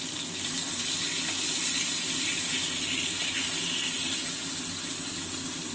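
Parshe (goldspot mullet) frying in hot mustard oil in a kadai: a steady sizzle.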